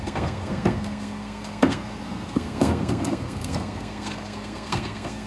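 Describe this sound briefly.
Scania P320 refuse truck's five-cylinder diesel engine idling with a steady hum, while plastic wheelie bins are rolled over tarmac and knocked against the rear bin lifts. Several loud knocks and clatters.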